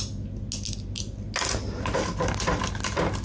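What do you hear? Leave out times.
A few small sharp clicks as a microSD card and its plastic SD adapter are handled.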